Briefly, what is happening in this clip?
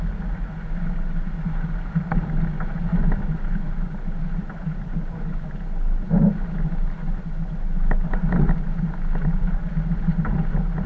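Off-road 4x4's engine droning steadily at low speed, heard from on board.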